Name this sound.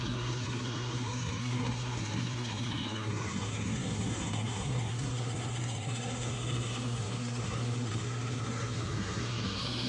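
diesel locomotive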